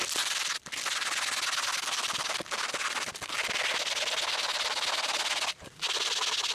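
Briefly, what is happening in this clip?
Sandpaper rubbed by hand over a carved wooden dish: a steady dry scratching, broken by several short pauses.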